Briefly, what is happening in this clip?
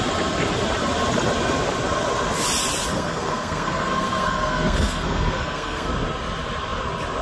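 DB Cargo Class 66 diesel-electric locomotive 66001.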